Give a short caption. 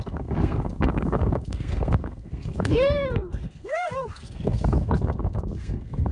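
Wind buffeting and rumbling on a phone's microphone on an exposed snowy summit, with handling noise.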